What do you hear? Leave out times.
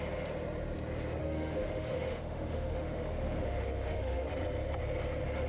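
A steel shovel scrapes and scoops into a pile of gravelly dirt, with sharp scrapes and clicks.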